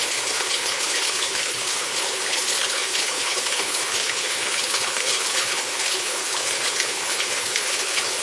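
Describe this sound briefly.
Steady rush and splash of a small rocky jungle stream running over stones.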